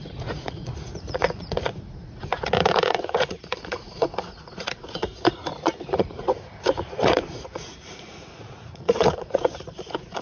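Handling noise close to the microphone as something is fiddled with and adjusted: irregular clicks and taps, with a longer scraping rustle about three seconds in and another cluster of clicks near the end.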